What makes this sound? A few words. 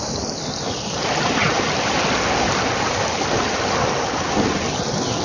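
flowing water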